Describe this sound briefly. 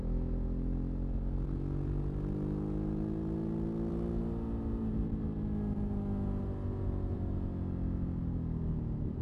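Ducati Hypermotard 939's 937 cc L-twin engine running under way, its pitch climbing under acceleration and falling as the throttle is eased, several times over. A low wind rumble on the microphone sits underneath.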